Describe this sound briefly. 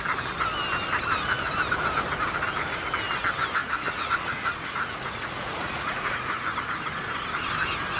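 A large flock of fulmars and albatrosses squabbling over food on the water.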